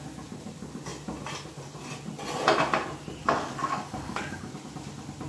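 Steel spoon stirring washed rice into chicken masala in an aluminium pressure cooker, scraping and clinking against the pot several times.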